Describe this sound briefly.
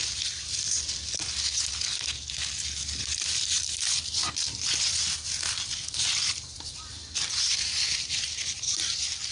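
Hands working through potted chrysanthemum foliage, pulling weeds and stripping leaves: irregular rustling, tearing and snapping of leaves and stems, in quick crackles.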